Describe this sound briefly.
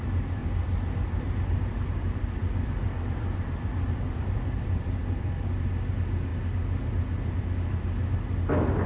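Trucks and a ferry at a berth: a steady low rumble.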